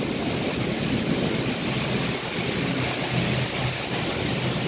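Rainstorm: heavy rain and strong, gusting wind blowing across the phone's microphone. A strong gust hits right at the start, then the rush of wind and rain runs on steadily.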